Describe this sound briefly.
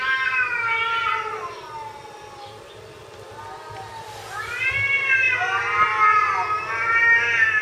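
Cats meowing and caterwauling: a nearly unbroken run of long, wavering calls that rise and fall in pitch.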